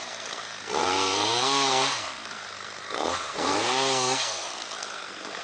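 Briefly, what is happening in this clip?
Stihl MS 440 two-stroke chainsaw with a 63 cm bar cutting into the base of a spruce trunk.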